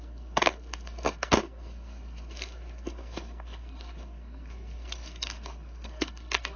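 A cardboard shipping box being torn open by hand: a series of sharp rips and crinkles of tape and packing paper, the loudest in a cluster about a second in and more near the end, over a steady low hum.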